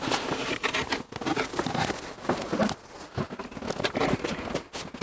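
Light knocks and scuffs from a wooden cabinet unit being handled as it is lifted into the back of a van, with shuffling footsteps. A louder knock comes about two and a half seconds in.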